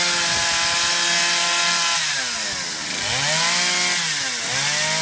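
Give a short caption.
Two-stroke chainsaw carving into a wooden log, its engine running at high revs for stretches and repeatedly dropping back toward idle before revving up again.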